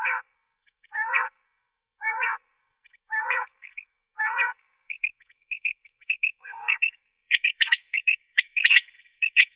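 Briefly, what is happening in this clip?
Male common quail calling.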